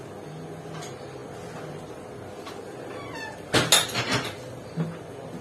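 A cluster of sharp wooden knocks and clatter about three and a half seconds in, with one more knock a second later, over a low steady hum; just before them, a short high squeak falls in pitch. The knocks fit the butcher's wooden chopping block being struck or meat and knife being handled on it.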